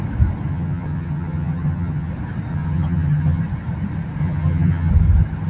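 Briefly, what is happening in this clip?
Road noise inside a moving car's cabin: a steady low rumble of tyres and engine that rises and falls a little.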